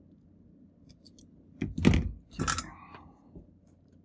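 Light clicks of small tools being handled, then a pair of metal wire strippers set down on a cutting mat with two loud knocks a little over half a second apart, about two seconds in.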